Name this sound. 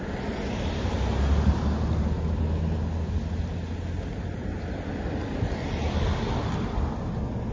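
vehicle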